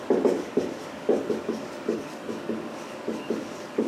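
Marker pen writing on a whiteboard: a string of short, irregular strokes and taps as letters are drawn.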